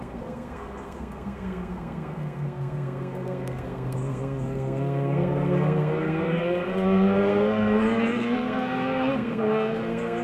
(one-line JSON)
{"title": "Porcen di Pedavena BL, Italia - Rally in Pedavena", "date": "2019-10-19 15:00:00", "description": "XXXVII Pedavena - Croce d'Aune, Campionato Italiano Velocità Montagna (Rally).\nDeafening noise of cars on the pass and the delicate sound of rain.\nSony PCM-D100", "latitude": "46.05", "longitude": "11.87", "altitude": "505", "timezone": "Europe/Rome"}